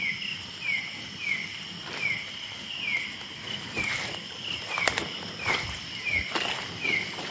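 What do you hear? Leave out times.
Night insect chorus: steady high-pitched trilling of crickets.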